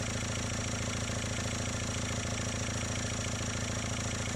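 Volkswagen Golf Mk5 TDI four-cylinder turbodiesel idling steadily with diesel clatter, heard close up in the open engine bay. The idle holds even and does not stumble or cut out while the crank sensor earth wire is being wiggled to hunt an intermittent break.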